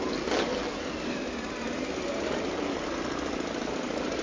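Many motorcycle engines running together as a column of bikes rides slowly past, with individual engines revving up and down.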